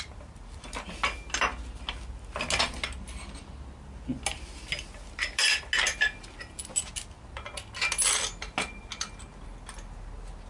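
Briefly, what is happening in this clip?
Irregular metallic clinks and clicks of steel bolts, nuts and hand tools being handled and fitted, scattered through the whole stretch with a few louder knocks.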